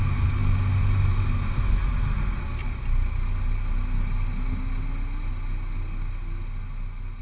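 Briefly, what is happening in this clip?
Supercharged Honda Civic Si coupe's four-cylinder engine running at low speed as the car rolls slowly over grass, a steady deep rumble.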